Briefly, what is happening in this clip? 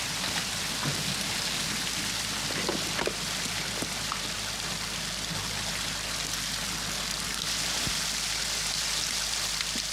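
Water from a smashed aquarium trickling and dripping across a floor strewn with debris: a steady hiss over a faint low hum.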